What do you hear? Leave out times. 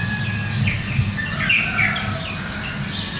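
Small birds chirping and singing again and again, over a steady low rumble, with a few dull thumps.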